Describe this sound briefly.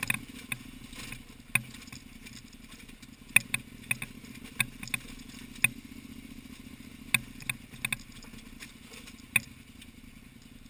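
KTM adventure motorcycle's V-twin engine running steadily at a low pitch, with frequent irregular sharp clicks and clatter as the bike rolls over loose rock and gravel.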